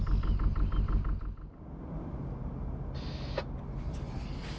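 A boat's diesel engine idling with an even knock of about eight beats a second; about one and a half seconds in the sound drops to a quieter, steady engine hum, with a short hiss a little after three seconds.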